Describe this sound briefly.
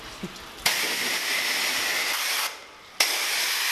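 High-pressure water from a self-serve car wash wand blasting a transmission case.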